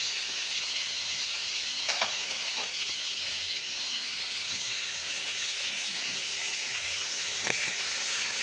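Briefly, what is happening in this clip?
Chicken cooking in aluminium pots over a wood fire, giving a steady sizzling hiss.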